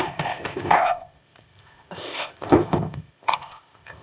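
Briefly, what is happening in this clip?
A serving utensil scrapes and knocks against a large pan and metal mess tins as curry is dished out. Irregular clinks and clatters.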